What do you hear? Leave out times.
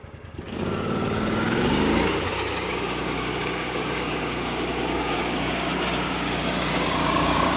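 Lucas swing-blade portable sawmill's Kohler Command PRO engine running slow.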